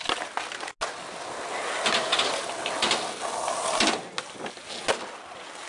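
Skateboard wheels rolling on concrete, with several sharp clacks of the board popping and landing. The loudest clack comes about five seconds in.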